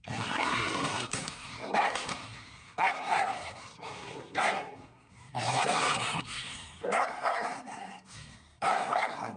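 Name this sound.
dog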